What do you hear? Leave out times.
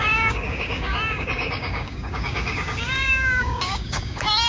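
Kittens meowing over and over: about a dozen short, high-pitched calls, each rising and falling, with a steady low rumble underneath.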